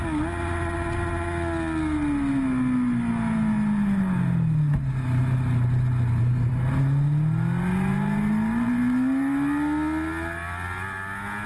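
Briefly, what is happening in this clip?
Racing motorcycle engine heard from on board at speed, under a steady rush of wind.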